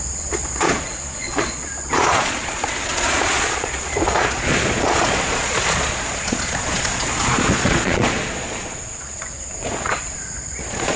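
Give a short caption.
Long-poled harvesting sickle cutting oil palm fronds and bunches: irregular sharp knocks, scrapes and rustling crashes.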